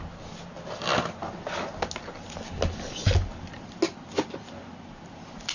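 Scattered light knocks and clicks with a brief rustle, a few seconds apart: small handling or movement noises.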